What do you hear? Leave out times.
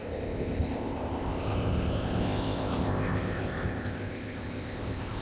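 A road vehicle passing by.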